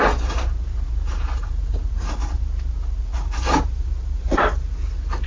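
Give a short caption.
Scattered knocks and clunks of 2x4 lumber being handled and fitted into a wooden frame.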